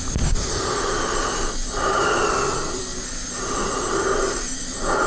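SwitchBot Curtain robot motor whirring in short bursts with brief pauses as it drives a curtain along the rod during calibration. There is a single sharp click a little under half a second in.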